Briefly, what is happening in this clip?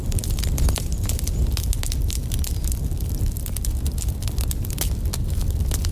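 Crackling, static-like noise over a low rumble, with many scattered sharp pops.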